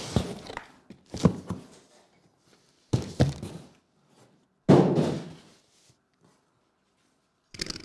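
Cardboard card-case box and wrapped card packs handled on a table: a scuffing of handling, then about four dull thumps, the loudest about five seconds in.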